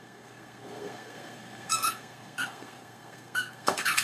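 A dog's squeaky rubber toy being squeezed during play: three short, high squeaks in the second half, with the squeaking quickening right at the end.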